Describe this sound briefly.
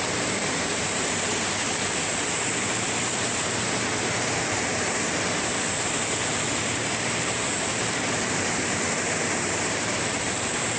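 Gravity-feed paint spray gun hissing steadily as compressed air atomizes paint onto a car's bodywork, over a low steady hum.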